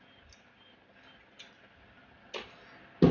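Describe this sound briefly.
Tableware clicking and clinking as chopsticks and spoons strike ceramic bowls and plates during a meal, in scattered single clicks.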